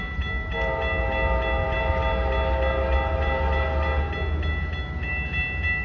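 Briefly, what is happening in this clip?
Metra commuter train's locomotive horn blowing the grade-crossing signal of two long blasts, one short and one long, over the steady ringing of the crossing-signal bells.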